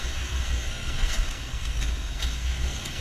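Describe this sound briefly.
KTM trail dirt bike engine running while riding single track, revving up and down with the throttle.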